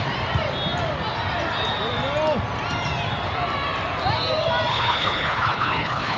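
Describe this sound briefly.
Many voices of players and spectators at an indoor volleyball match calling and chattering over one another, with a few short sharp thuds of the ball being struck.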